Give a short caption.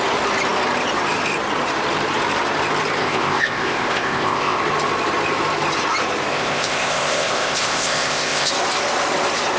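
MTZ-80 tractor running steadily at work, with a dense continuous rattle and clatter of machinery over the engine.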